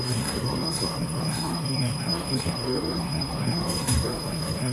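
Commercial drum coffee roaster running empty while it preheats, a steady hum as the drum temperature is brought up and stabilized before the beans go in. A single short knock sounds about four seconds in.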